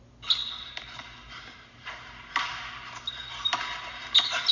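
Basketball dribbled on a hardwood gym court, a string of uneven bounces starting about half a second in, with short high squeaks of sneakers on the floor.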